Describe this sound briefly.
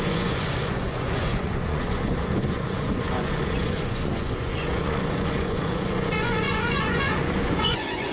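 KTM RC200's single-cylinder engine running steadily under way, with road noise.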